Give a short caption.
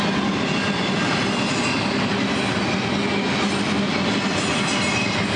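Double-stack intermodal train's loaded well cars rolling past at close range: a steady, loud rolling noise of steel wheels on rail, with faint high tones coming and going.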